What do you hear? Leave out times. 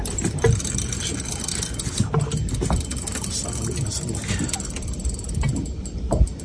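Wind and water noise aboard a small fishing boat: an uneven low rumble with scattered knocks.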